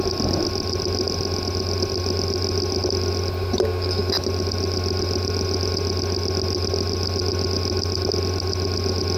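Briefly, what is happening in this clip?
Sample recordings of failing hard disk drives whose disk assembly is physically damaged. First a loud steady buzz with a few sharp clicks.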